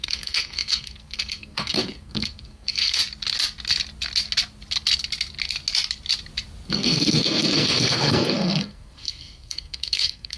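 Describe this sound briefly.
Hard-plastic parts of a DX Cho ToQ-Oh combining robot toy being unclipped and pulled apart by hand into separate train cars: a steady run of clicks, snaps and clacks.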